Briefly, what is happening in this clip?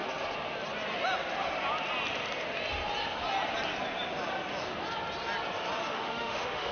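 Crowded sports hall din: many voices talking and calling out at once in a steady, echoing hubbub, with a few faint thuds.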